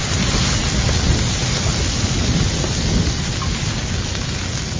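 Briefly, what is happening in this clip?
Beef steak frying on a hot round griddle plate: a steady sizzle.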